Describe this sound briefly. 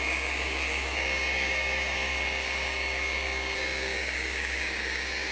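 Flex XC3401VGR forced-rotation dual-action polisher running steadily with a high whine, its polishing pad buffing the painted bumper in the final polishing step.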